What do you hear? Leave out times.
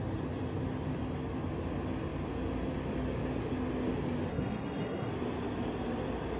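Diesel engines of large John Deere farm machines, an 8335R tractor and an S780 combine, running with a steady hum.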